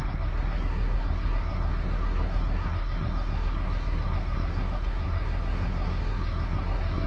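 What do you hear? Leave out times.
Bulldozer's diesel engine running steadily while it uses a chain to drag a heavy steel track idler off the offset discs.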